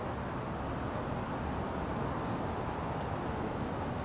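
Steady city traffic noise, an even rumble and hiss with no single vehicle standing out.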